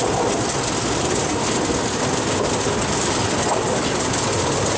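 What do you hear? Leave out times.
Small former sugar-cane train running along its track: steady engine and wheel-on-rail noise heard from on board.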